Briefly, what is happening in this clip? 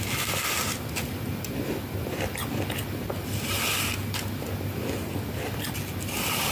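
Close-miked bites into soft freezer frost.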